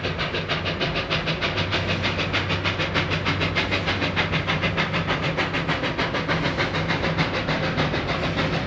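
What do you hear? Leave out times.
Puffing Billy NA class narrow-gauge steam locomotive working as it approaches with a train.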